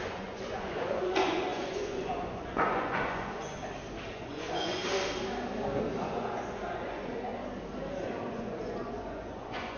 Buckfast Abbey, Buckfastleigh, UK - Buckfast Abbey canteen
This recording was made in the Abbey canteen which has a high ceiling and no soft furnishings. It was about a third full. Recorded on a Zoom H5.